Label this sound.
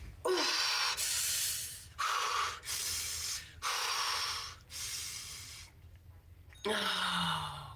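woman breathing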